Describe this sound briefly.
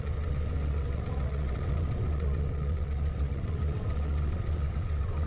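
Bagger motorcycle's engine running loud and steady at low revs as the bike rolls slowly, with no revving.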